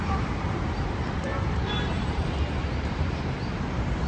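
Steady road traffic noise, a continuous low rumble with no distinct events.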